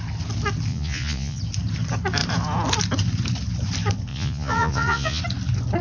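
Hens pecking at a pile of food scraps, with many quick pecking taps and a short run of clucks about five seconds in, over a steady low rumble.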